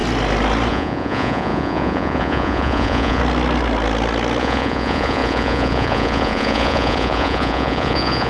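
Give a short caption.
1954 Caterpillar No. 6 crawler shovel's diesel engine running steadily while the machine is driven.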